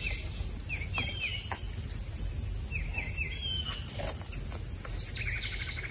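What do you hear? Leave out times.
Steady high-pitched chorus of crickets.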